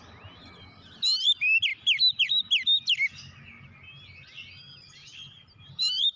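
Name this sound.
magpie-robin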